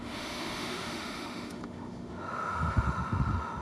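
A woman taking one slow, deep breath: drawn in for about two seconds, then let out over the next two.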